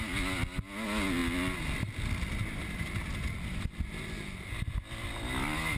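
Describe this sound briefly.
Motocross bike engine revving hard, its pitch repeatedly rising and falling with throttle and gear changes, heard on board the bike.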